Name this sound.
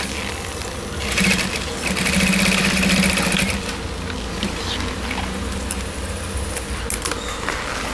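sewing machine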